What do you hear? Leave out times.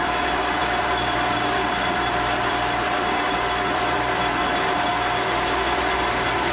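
1954 Shopsmith running as a drill press: a steady motor hum with a high whine as the bit bores into a wooden bass body blank.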